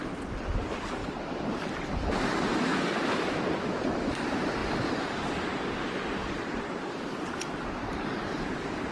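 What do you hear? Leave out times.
Small sea waves breaking and washing over a rocky, weedy shore, a steady rushing of surf.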